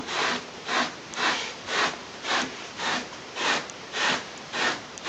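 Hard bristle brush swept across a blanket against the nap in short, scratchy strokes, about two a second, pulling the lint off.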